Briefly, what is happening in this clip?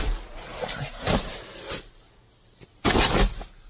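Irregular rustling and shuffling of a sleeping bag and bedding as a person shifts around on a cot, with a steady high cricket trill behind it.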